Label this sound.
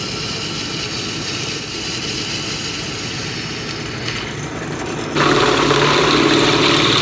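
hacksaw, drill press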